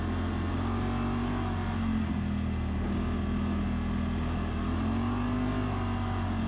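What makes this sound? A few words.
UTV engine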